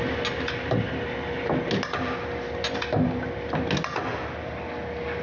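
A steady electric hum with about a dozen irregular sharp metallic clicks and knocks, bunched in the first four seconds, as metal machine parts are handled.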